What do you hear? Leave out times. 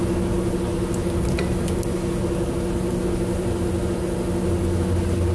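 A steady mechanical hum with a few faint ticks.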